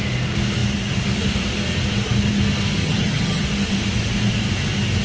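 Steady low mechanical drone of shop machinery over a hiss, without pauses or knocks.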